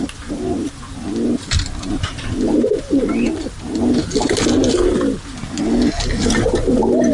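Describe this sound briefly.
A flock of ornamental domestic pigeons cooing, many low calls overlapping.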